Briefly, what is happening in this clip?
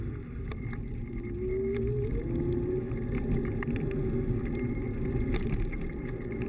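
Xiaomi M365 Pro electric scooter riding over pavement.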